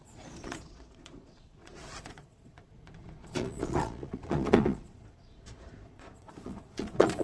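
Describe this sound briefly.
Clicks, knocks and scraping of a hand tool and hands on the plastic tub and cabinet of a washing machine being dismantled.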